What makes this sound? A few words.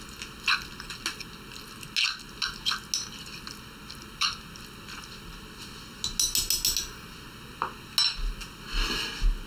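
mortar and pestle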